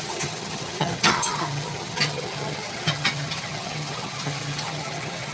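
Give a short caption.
Meat and potatoes frying in spices in a metal kadai on a gas burner, a steady sizzle. A metal spatula stirs and knocks against the pan several times.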